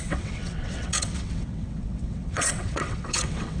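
About five short, sharp metal clicks and clinks, spaced unevenly, as a wrench is worked on the nut of a screw-type pulley installer tool to loosen it.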